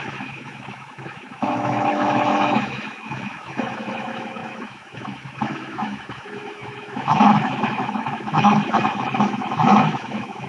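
Prusa i3 MK3S 3D printer printing: its stepper motors whine as the print head moves, the pitch holding steady for a second or so and then jumping to a new note with each change of move. From about seven seconds in, the moves turn short and quick, giving louder pulses about once or twice a second.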